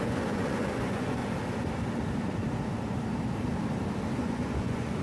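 Ocean surf washing steadily on a beach, with a low rumble of wind on the microphone.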